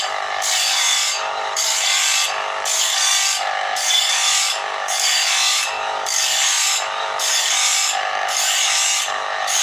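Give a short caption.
Electric motor-driven abrasive disc grinding the teeth of a sawmill band saw blade one after another.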